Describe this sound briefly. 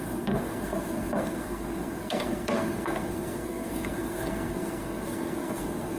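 Hands handling a freshly vacuum-formed plastic sheet on its wooden frame.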